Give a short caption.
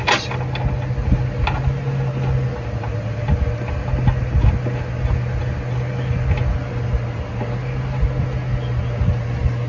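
A few sharp metallic clicks and clinks of tools and bolts during work on a car's engine mount, over a steady low mechanical hum.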